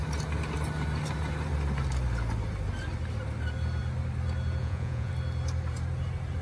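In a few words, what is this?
diesel engine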